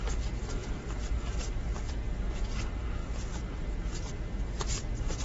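2019 Topps baseball cards being flipped through by hand, one card at a time slid off a stack, giving faint, irregular soft clicks and rustles over a low steady hum.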